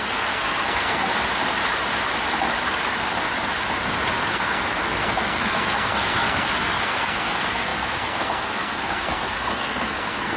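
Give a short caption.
Rain falling steadily during a severe thunderstorm, an even hiss throughout.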